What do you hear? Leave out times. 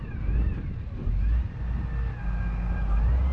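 Heavy construction machinery working: diesel engines rumbling under load that rises and falls, with hydraulic whines gliding up and down in pitch.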